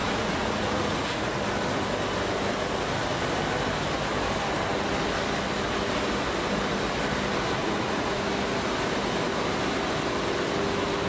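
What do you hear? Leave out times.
Steady rushing noise of woodworking machinery running, with a faint low hum underneath.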